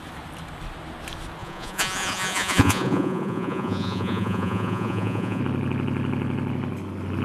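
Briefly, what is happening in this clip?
Dodge Charger's V8 remote-started.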